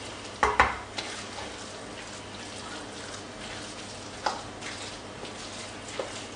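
Spoon stirring thick risotto in an enamelled cast-iron casserole, with a few sharp knocks of the spoon against the pot, the loudest about a second in. A steady low hum runs underneath.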